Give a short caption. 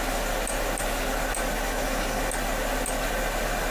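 Computer mouse clicking: about nine short, sharp ticks at uneven intervals, over a steady microphone hiss and a low hum.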